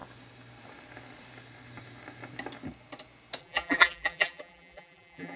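RCA RP190 automatic 45 rpm record changer cycling to the next record over a steady low hum, with a run of sharp mechanical clicks and clatter that is loudest between about three and four and a half seconds in. A soft hiss starts near the end, as the stylus sets down on the record.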